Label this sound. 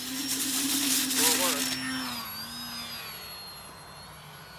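RC plane motor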